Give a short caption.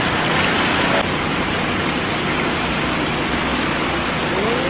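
Steady rushing of flowing river water, an even hiss.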